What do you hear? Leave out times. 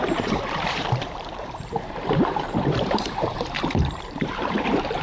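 Water splashing and churning at the bow of a plastic canoe as a child in the water, holding onto the bow, kicks while the boat is paddled along.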